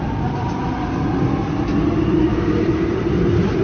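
Subway train moving along a station platform: steady rumble of the car with a faint electric motor whine.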